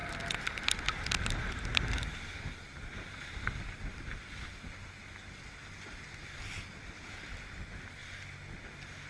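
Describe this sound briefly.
A motorboat under way, its engine running at a steady pitch, with water splashing and slapping against the hull and gusts of wind rumbling on the microphone.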